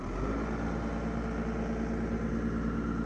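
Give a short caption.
Case 4T390 four-cylinder diesel engine of a Case 580 Super L backhoe running under load as the loader is worked, its note shifting up and down.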